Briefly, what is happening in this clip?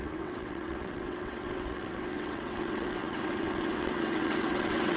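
Tamiya 1/16 Leopard 2A6 radio-controlled model tank running as it drives over gravel, a steady humming drone.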